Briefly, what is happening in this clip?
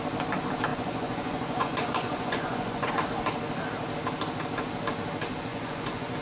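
Himalayan woodpecker pecking at a bare branch.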